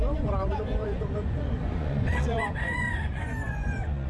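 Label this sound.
rooster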